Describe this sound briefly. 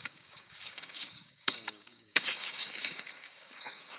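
Dry fallen leaves crunching and rustling under a person's hands and knees, broken by several sharp snaps of small twigs at the base of a custard apple tree.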